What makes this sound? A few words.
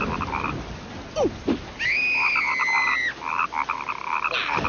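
frog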